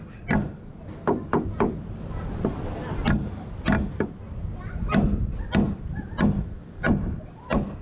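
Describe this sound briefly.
Claw hammer driving nails into a wooden roof batten.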